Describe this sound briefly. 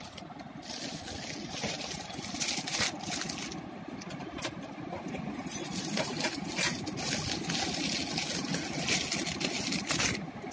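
Clear plastic garment packets crinkling and rustling as they are handled and flipped one onto another, with sharp crackles at irregular intervals over steady background noise.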